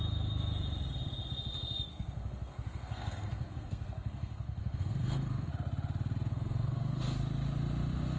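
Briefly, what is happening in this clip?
Motorcycle engine running under way, its hum shifting in pitch with speed.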